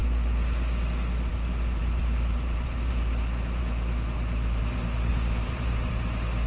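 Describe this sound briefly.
Big truck's engine running steadily at low speed, heard from inside the cab as a constant low hum.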